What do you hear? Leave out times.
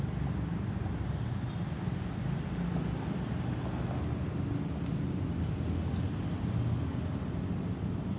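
Steady, distant low rumble of an Airbus A350-900's Rolls-Royce Trent XWB jet engines as the airliner passes high overhead.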